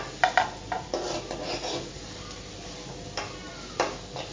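Metal spoon scraping and clinking against a steel kadhai as chopped onion, garlic and green chillies are stirred while frying in oil on high flame, over a steady sizzle. A quick run of clinks comes at the start, then scraping, then two single clinks near the end.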